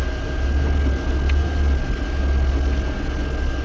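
Lada Niva Bronto heard from inside the cabin while driving slowly off-road: a steady low engine and drivetrain rumble that rises and falls a little, with a faint steady high whine over it.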